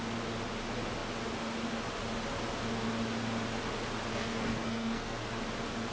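An R160A-2 New York City subway car standing at the platform. It gives a steady electrical hum under an even wash of fan-like noise.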